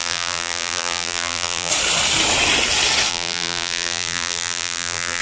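Fountain spray falling into its basin: a steady hiss of splashing water.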